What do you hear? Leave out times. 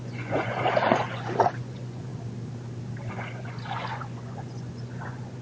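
Small waves lapping on a pebbly sand beach: a few soft, irregular washes.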